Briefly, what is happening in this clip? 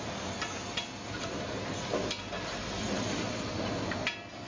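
A wrench clicking and clinking on the steel bolts of a wire-rope clamp on a winch drum, in scattered small metal taps over a steady hiss.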